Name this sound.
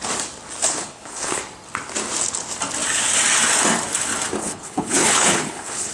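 handling noise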